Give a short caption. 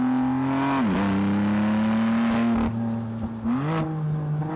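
BMW M3 engine and exhaust under hard acceleration, the note climbing in pitch and dropping sharply at each quick upshift, several times over.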